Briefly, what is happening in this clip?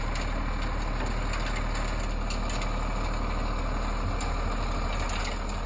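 Kioti CK3510 compact tractor's diesel engine running under load as it drives a rear three-point, PTO-driven WIFO snowblower, with a rapid clatter of snow and ice striking the blower's impeller and chute.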